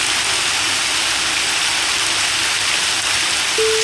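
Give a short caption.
Steady rain hiss from a rain-and-piano background track.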